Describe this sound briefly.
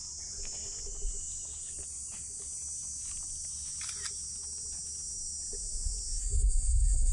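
Steady high-pitched chorus of insects in the grass.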